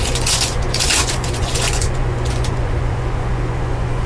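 Foil wrapper of a baseball card pack crinkling as it is torn open during the first second or so, then quieter handling of the cards, over a steady low hum.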